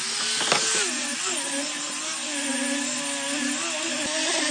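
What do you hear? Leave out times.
A small angle grinder fitted with a sanding disc sands a pine board, its motor whine wavering up and down as it is pressed and moved over the wood.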